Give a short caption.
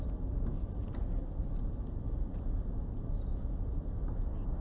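Steady low rumble of room noise in a large hall, with an indistinct murmur of voices and a few faint clicks.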